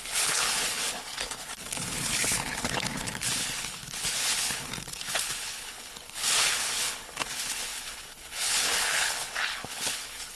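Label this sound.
sponge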